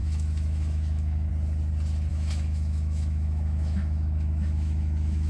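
A steady low mechanical hum, like a motor running at constant speed, with a few faint rustles over it.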